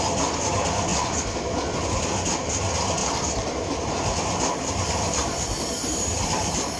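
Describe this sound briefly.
Level-crossing warning bell ringing steadily.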